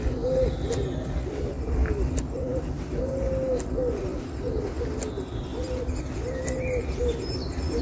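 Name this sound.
pigeon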